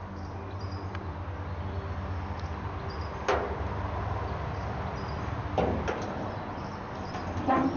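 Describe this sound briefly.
Rusted, burnt-out car body being handled.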